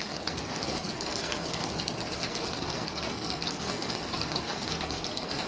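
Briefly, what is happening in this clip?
Heavy rain falling steadily, a dense even hiss of downpour on roofs and a flooded street.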